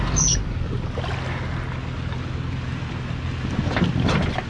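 Small waves washing in shallow water and wind on the microphone, over a steady low engine hum at idle.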